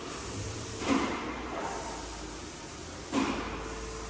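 Car service workshop noise: a steady background hiss, broken by two sudden loud bangs a little over two seconds apart.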